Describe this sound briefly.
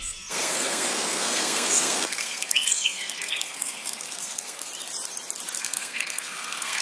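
Tropical rainforest ambience.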